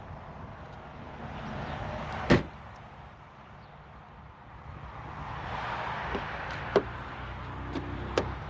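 A car trunk lid is pulled down and shuts with one loud slam about two and a half seconds in. Later come a few light clicks as the rear door handle is tried while the doors are still locked.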